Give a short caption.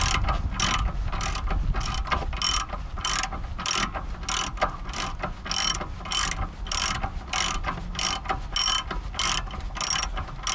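Socket ratchet clicking on its back-swings as it undoes the 16mm nut on the anti-roll bar drop link at the lower suspension arm.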